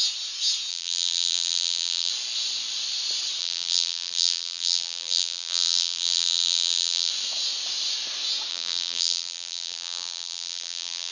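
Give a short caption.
Cicadas droning in a steady high-pitched buzz.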